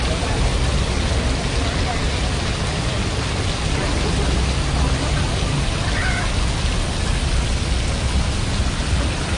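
Water-curtain fountain: thin streams of water falling from an overhead pipe into a shallow pool, a steady rain-like patter.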